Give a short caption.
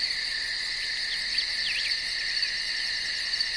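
Forest ambience: a steady, dense insect chorus with a fast, even high pulsing.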